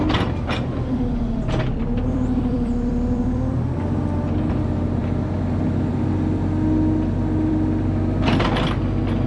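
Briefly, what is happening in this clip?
Mini excavator's diesel engine running steadily with a hydraulic whine while the bucket digs clay, with scraping and grating at intervals and a few sharp clanks.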